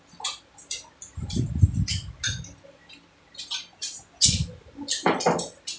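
Chopsticks tapping and clicking irregularly against small rice bowls while people eat, with chewing and mouth sounds in between.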